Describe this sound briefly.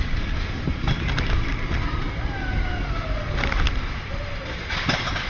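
Space Mountain roller coaster train running through the dark, with a steady rattle and rumble from the track.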